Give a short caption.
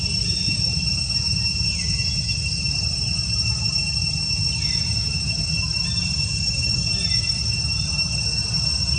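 Steady, high-pitched chorus of insects, several shrill tones holding level throughout.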